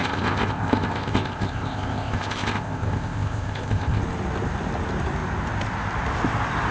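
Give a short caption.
A mobility scooter running over rough roadside grass, with a steady low rumble and scattered light knocks and rattles.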